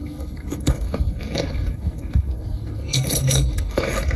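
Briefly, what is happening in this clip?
Metal hand tools and parts clinking and scraping as they are handled, in irregular sharp clicks.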